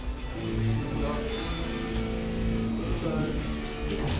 soundmap nrw: social ambiences/ listen to the people - in & outdoor nearfield recordings, listen to the people
8 July, 16:44